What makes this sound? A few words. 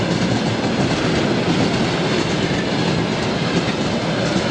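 freight train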